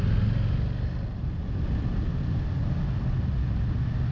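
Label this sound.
motorcycle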